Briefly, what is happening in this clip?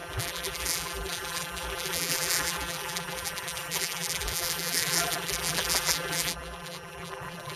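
Budapest Tatra T5C5 trams running on the rails. First a tram approaches with a hiss and rapid clicking.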